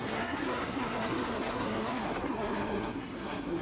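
Two Alpha Jet trainers flying past in close formation, each powered by twin Larzac turbofans, making a steady rushing jet noise. A faint whine slides down in pitch over the first half as they pass.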